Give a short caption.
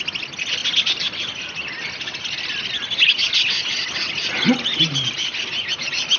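A flock of budgerigars chattering and chirping without a break, many birds at once.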